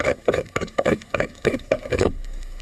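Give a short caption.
Underwater reef ambience heard through a GoPro's waterproof housing: muffled, uneven surges of water with a faint scattered crackle.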